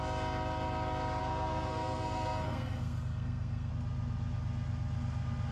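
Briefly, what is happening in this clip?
Approaching diesel freight locomotives rumbling low and steady, their multi-note air horn sounding two long blasts, a short one and a long one, the grade-crossing signal.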